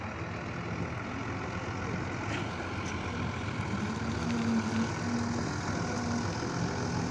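Harmeet combine harvester's diesel engine and machinery running steadily, a low, even hum that grows slightly louder, with a higher held engine note coming in about three and a half seconds in.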